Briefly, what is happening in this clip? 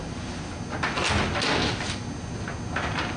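Cross-country skis knocking and clattering against one another as they are leafed through in a rack. Scattered knocks.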